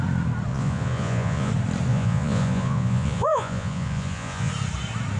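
A steady low rumble, like an engine running nearby. Just before three and a half seconds in, a single short call with a clear pitch rises and falls; it is the loudest sound.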